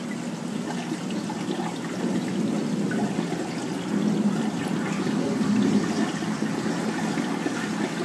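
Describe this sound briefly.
Water gurgling and rushing down the PVC drain standpipes of a Bean Animal aquarium overflow, with air being drawn down along with it, as the water in the overflow box rises before the trapped air purges.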